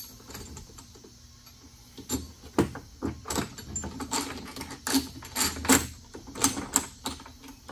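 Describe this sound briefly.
Hand-tool work on metal clamp hardware: scattered clicks, taps and clinks.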